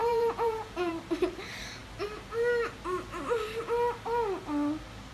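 A girl's voice vocalising a wordless tune in a run of short, pitched notes that slide up and down.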